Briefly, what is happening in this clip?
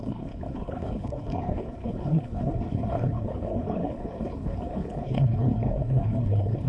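Scuba diver's regulator breathing, heard underwater: rumbling, gurgling exhaled bubbles that swell and fade.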